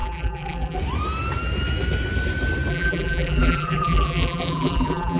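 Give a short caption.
Ambulance siren wailing in slow cycles: each one climbs quickly.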